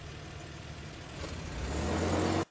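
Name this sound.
van engine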